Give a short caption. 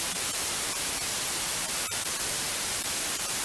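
Analogue television static: a steady hiss of white noise with faint crackling ticks through it.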